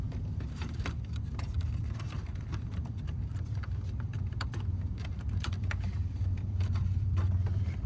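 Small plastic clicks and rattles of dashboard electrical connectors being plugged back in and the gauge-cluster trim panel being handled, with one sharp click about five and a half seconds in. A steady low hum runs underneath.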